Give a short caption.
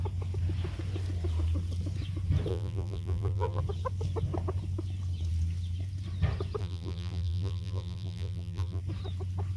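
A mother dog eating from a bowl, with trains of short clicking sounds over a steady low hum.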